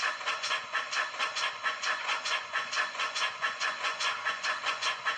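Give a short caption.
Sound decoder in a Bachmann 56xx class model tank locomotive playing steam exhaust chuffs over hiss through its small speaker, running at speed.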